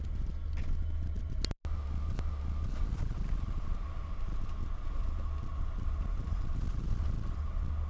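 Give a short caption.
Cab noise of a large vehicle driving on a wet highway in rain: a loud, steady low rumble of engine and road with a steady whine above it and many faint small ticks.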